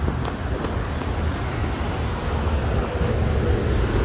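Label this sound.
traffic noise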